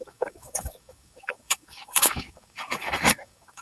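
Close-miked eating sounds from a person chewing a mouthful of rice and fried egg: scattered wet smacks and clicks, with a louder sharp smack about two seconds in and a longer, noisier burst around three seconds in.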